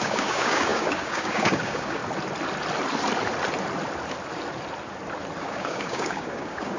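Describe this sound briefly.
Sea waves washing in.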